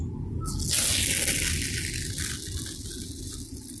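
A plastic soda bottle erupting in a soda-and-Mentos-style reaction: a sudden hissing gush of foaming soda spraying out, starting about a second in and fading away over the next two seconds.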